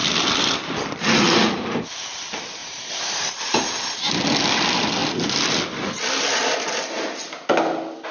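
Rough scraping and rubbing on plywood, in uneven spells of about a second each, cut off abruptly near the end.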